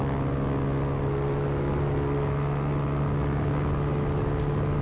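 Honda Aviator scooter's single-cylinder engine running at a steady cruising speed, heard from the rider's seat, with wind rushing over the microphone.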